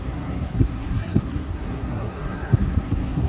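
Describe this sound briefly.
Sea wind buffeting the phone's microphone in gusts, over waves breaking on the beach, with faint voices of people in the background.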